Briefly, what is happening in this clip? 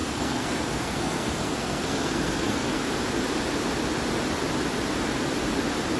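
Muddy floodwater from a flash flood (huayco) rushing down a concrete channel, a loud, steady rush of water.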